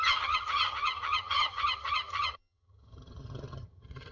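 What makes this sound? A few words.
bird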